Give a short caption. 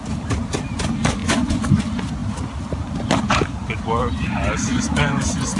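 Outdoor field ambience with a steady low rumble, indistinct voices, and a few sharp smacks.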